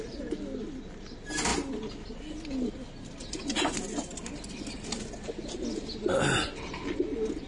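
Domestic pigeons cooing continuously, several voices overlapping. A few brief sharp rustling noises cut in, the loudest about six seconds in.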